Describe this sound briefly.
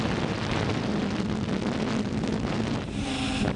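Multirotor drone's electric motors and propellers buzzing steadily, heard from its own onboard camera, the pitch shifting up and down a few times. Wind rushes over the microphone.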